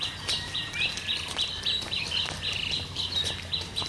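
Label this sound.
animal call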